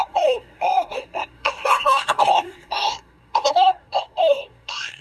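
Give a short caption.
One-year-old baby laughing in many short, high-pitched giggles and squeals.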